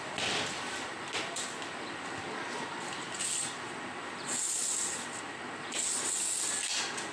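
Handling of a sheet of 300 g fiberglass chopped strand mat and a steel tape measure while measuring it. A sharp knock about half a second in and a couple of small clicks are followed by several short, dry rustling and scraping hisses.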